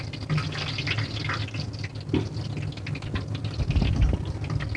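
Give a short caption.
Battered spinach leaves deep-frying in hot oil.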